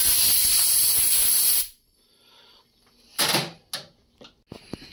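Compressed-air blow gun blasting a steady hiss for about two seconds, clearing metal chips off a milling machine vise, then cutting off. A brief louder sound comes about three and a half seconds in, followed by a few light clicks.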